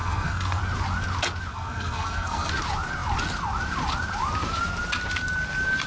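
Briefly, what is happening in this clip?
Emergency vehicle siren: a held tone.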